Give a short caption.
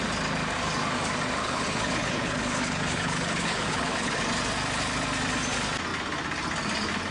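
Indo Farm 2030 DI tractor's diesel engine running at low speed as it drags a rear levelling blade over the soil floor.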